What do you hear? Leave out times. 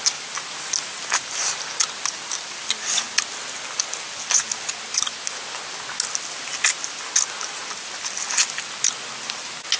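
Close-miked eating: a man chewing pieces of curried snake by hand.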